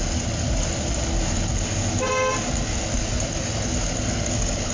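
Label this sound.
car horn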